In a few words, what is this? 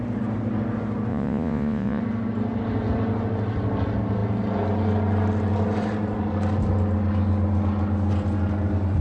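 engine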